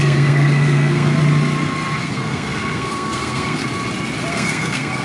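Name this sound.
vehicle engine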